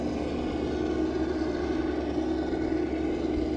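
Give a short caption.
Electric motor and gears of a Traxxas TRX-4 Land Rover Defender radio-controlled crawler whining steadily as it climbs over rocks.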